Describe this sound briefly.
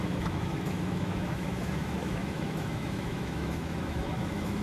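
Wok burner flame burning with a steady low rumble under a wok, with chopped garlic, shallots and chilli frying in oil and a few faint clicks of a metal spatula against the pan.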